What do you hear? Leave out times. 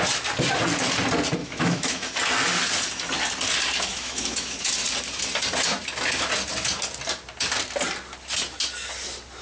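An Indiana Jones pinball machine's playfield being slid back and lifted out of its wooden cabinet: repeated knocks, rattles and scrapes of wood and loose parts.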